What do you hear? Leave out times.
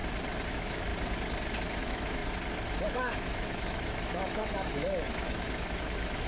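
Heavy truck diesel engine idling steadily.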